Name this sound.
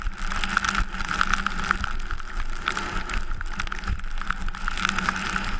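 wind noise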